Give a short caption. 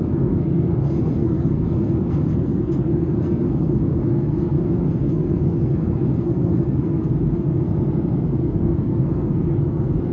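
Steady in-flight cabin drone of a Boeing 737-8 MAX, heard from inside the passenger cabin: a low rumble from its CFM LEAP-1B engines and the airflow past the fuselage.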